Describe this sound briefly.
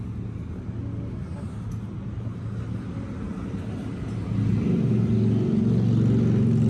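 A motor vehicle passing on the street.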